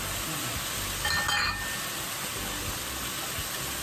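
Garlic and chicken pieces sizzling in oil in a nonstick frying pan as they are stirred with wooden chopsticks. About one and a half seconds in there are two sharp clinks with a brief ring.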